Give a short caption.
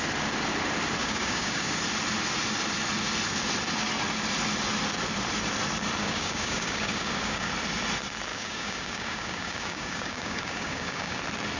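Steady rain hiss with a low hum under it.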